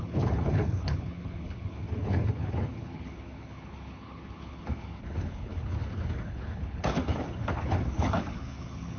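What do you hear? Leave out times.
Dennis Elite 6 twin-pack refuse truck running as its Terberg bin lifters raise and tip wheelie bins into the body.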